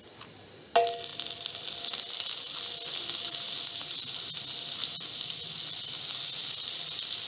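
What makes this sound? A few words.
frying butter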